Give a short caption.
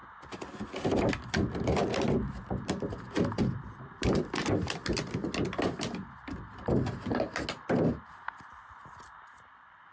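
Stiff clear plastic packaging tray clicking, crackling and knocking as a small plastic toy house is worked loose and lifted out of it.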